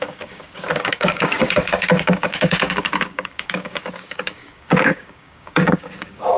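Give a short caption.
Hard plastic Littlest Pet Shop figurines clicking and clattering as a hand moves them about and sets them down on plastic toy furniture.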